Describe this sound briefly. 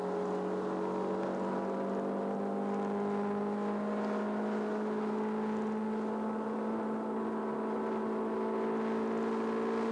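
Competition car engine heard from inside the cabin, pulling under load.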